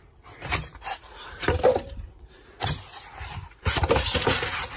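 Cardboard and foam packaging being pulled out of a box and handled: irregular rustling, scraping and a few knocks, with a louder, denser stretch of scraping about four seconds in.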